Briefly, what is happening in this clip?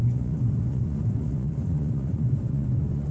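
Steady cabin noise of an Airbus A330-223 in flight, heard from a seat over the wing: an even, low drone from its Pratt & Whitney PW4000 turbofans and the airflow past the fuselage.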